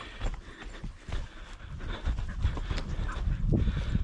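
Footsteps of a person walking through dry grass and sagebrush, about two steps a second, with the brush crunching and rustling underfoot.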